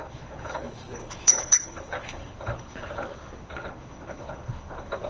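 Two sharp metallic clinks in quick succession about one and a half seconds in, each with a short high ring, over faint background talk.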